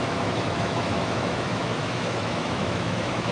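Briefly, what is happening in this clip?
Steady rushing of aquarium aeration and water circulation, air stone bubbles and flowing water, over a low steady hum from the tank equipment.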